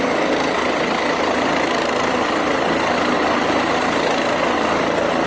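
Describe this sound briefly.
Medical helicopter running on the pad with its rotor turning.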